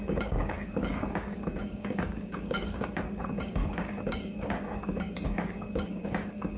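Electric hand mixer running steadily, its metal beaters churning thick cake batter and clicking irregularly against the sides of a glass bowl as flour is beaten in.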